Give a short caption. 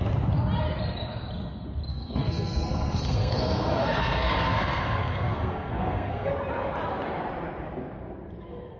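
Futsal ball being kicked and bouncing on a wooden gym floor, with players' feet on the court and their voices, all echoing in a large hall.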